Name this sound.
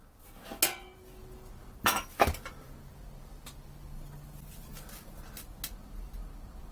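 spray can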